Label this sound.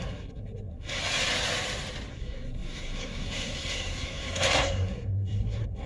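scraping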